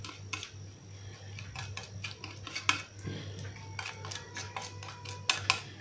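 Metal spoon stirring and scraping a thick spice paste around a ceramic plate, with irregular clicks and scrapes of the spoon against the plate, the sharpest about two and a half seconds in and near the end. A low steady hum runs underneath.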